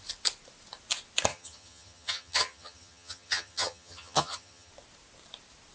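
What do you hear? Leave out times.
A deck of tarot cards being shuffled by hand.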